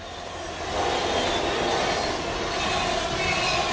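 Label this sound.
freight train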